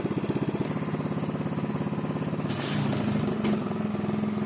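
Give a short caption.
Motoyama SPE 500 Gold Marine 500 cc single-cylinder four-stroke engine running loud and steady through a short open exhaust pipe.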